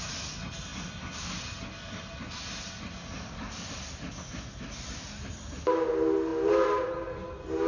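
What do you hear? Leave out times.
Durango & Silverton steam locomotive No. 476, a K-28 2-8-2, chuffing as it pulls away.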